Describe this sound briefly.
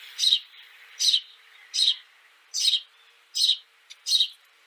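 Eurasian tree sparrows chirping.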